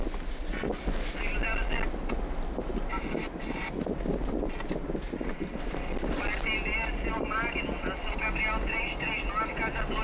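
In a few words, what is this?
vehicle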